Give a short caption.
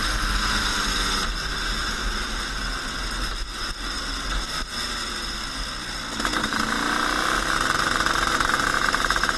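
Rotax 256 twin-cylinder 250cc two-stroke superkart engine running under way, its pitch rising and falling.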